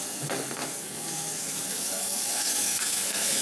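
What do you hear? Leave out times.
Herbs and aromatics frying in hot oil in a frying pan.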